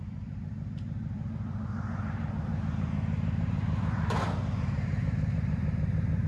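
Dodge Ram 1500's 4.7-litre V8 idling through a true dual exhaust with two Flowmaster Flow FX mufflers and 2¼-inch tailpipes: a steady low exhaust note that grows gradually louder as the microphone nears the tailpipes.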